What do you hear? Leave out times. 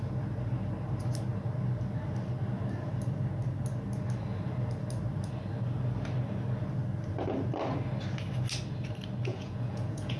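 Small clicks, taps and a short scrape of plastic and metal parts being handled as a plastic pull-start recoil starter is fitted to the aluminium crankcase of a small 2.5cc model nitro engine, over a steady low hum.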